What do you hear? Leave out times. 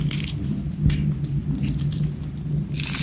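Siberian chipmunk nibbling tangerine flesh: faint quick clicks and small crunches of its teeth biting into the segments.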